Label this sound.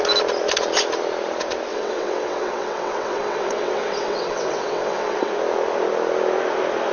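camera handling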